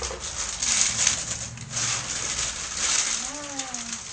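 Plastic wrapping around a new oven toaster crinkling and rustling as the toaster is handled and lifted out of a cardboard box.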